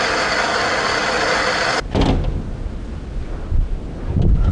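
Steady radio static hiss from a ghost box during a spirit-box session, cutting off suddenly about two seconds in. Then a low rumble with a few knocks and thumps, the loudest near the end.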